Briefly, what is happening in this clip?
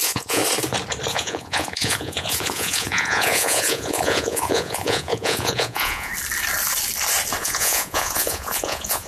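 Close-miked eating: crunchy bites into fried food and wet chewing.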